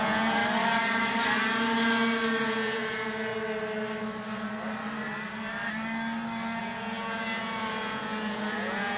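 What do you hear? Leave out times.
Several tuned two-stroke racing scooter engines running hard around a track, their pitch gliding up and down as they accelerate and pass, overlapping one another over a steady low drone.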